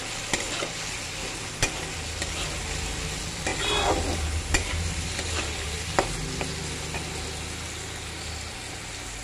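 Sliced potato and onion stalks frying in hot oil in a wok, a steady sizzle, while a metal spatula stirs them, scraping and clicking sharply against the pan several times.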